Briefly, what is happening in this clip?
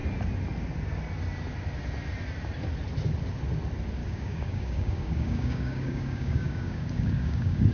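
Low, steady rumble of vehicle engines and road traffic, its hum shifting in pitch now and then.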